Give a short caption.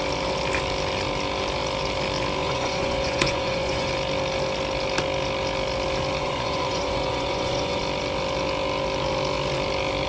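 HadinEEon electric milk frother running with its non-frothing whisk, heating milk: a faint, steady motor hum with a few faint ticks.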